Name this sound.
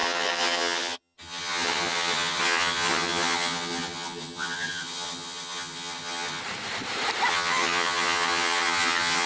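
surf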